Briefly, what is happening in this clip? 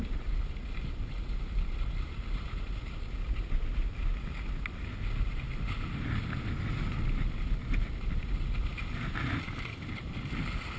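Skis sliding over packed, groomed snow with a steady rushing hiss and wind buffeting the camera microphone.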